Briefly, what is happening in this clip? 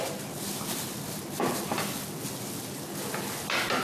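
Gloved hands tossing jellyfish salad in a plastic bowl: irregular rustling of thin plastic gloves and wet squishing of the shredded vegetables.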